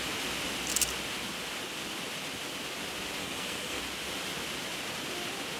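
Lower Wolf Creek Falls rushing steadily over rock into its pool. There is one brief click about half a second in.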